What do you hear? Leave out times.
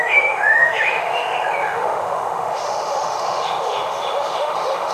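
Songbirds singing.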